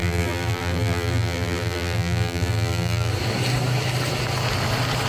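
Steady low drone of a diesel locomotive engine with a fast, even pulsing beat, heard from inside a passenger carriage of the train.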